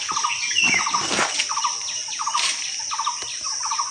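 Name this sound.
bird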